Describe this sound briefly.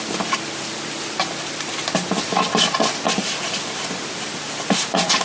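Cotton fabric rustling as hands turn it and pat and smooth it flat on a wooden table.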